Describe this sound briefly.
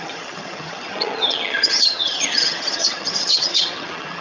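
Birds chirping: clusters of short, high chirps.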